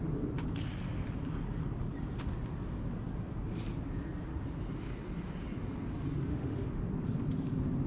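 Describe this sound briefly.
Street ambience recorded while walking.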